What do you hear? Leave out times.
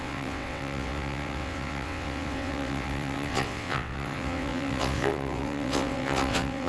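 Bank of solenoid-operated hydraulic directional valves clacking sharply as they shift, over the steady hum of the running hydraulic system.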